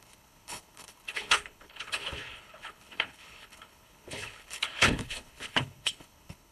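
A string of sharp knocks, clicks and clunks with short rustling noises between them, starting about a second in and stopping about six seconds in. The heaviest, deepest thump comes about five seconds in.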